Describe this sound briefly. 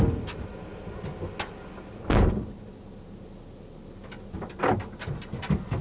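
Irregular knocks, clicks and thumps of a car being searched by hand, with items shifted about inside the car and its doors bumped.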